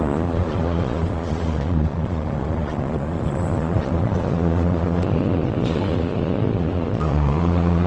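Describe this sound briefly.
City street traffic noise, steady and loud, from passing cars.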